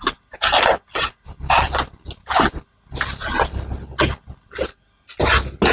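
Padded fabric seat cushion being pressed and pushed down into a child tricycle's plastic seat: irregular scraping and crunching rubs, with a few sharper clicks.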